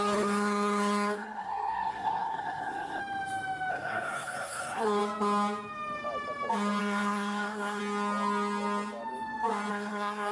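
Fire truck air horns blasting four times, the first and last two blasts long, over a wailing siren that winds up and then slowly falls in pitch.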